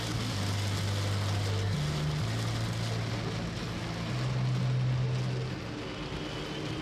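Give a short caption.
Heavy rain pelting the car's windscreen and body together with tyre and road noise on the flooded road, heard from inside the cabin.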